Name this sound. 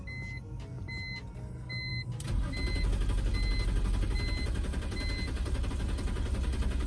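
car starter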